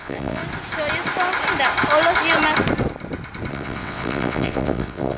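A woman's voice speaking over steady outdoor background noise, with one sharp click about halfway through.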